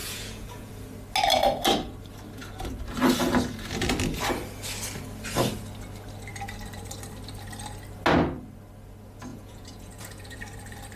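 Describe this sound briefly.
A glass jar holding liquid being handled on a wooden workbench: a dozen or so separate knocks and clinks as it is set down and picked up.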